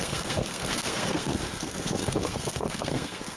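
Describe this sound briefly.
Wind buffeting the microphone of a camera riding in a moving dog sled, with irregular knocks and scrapes as the sled bumps along the snow trail.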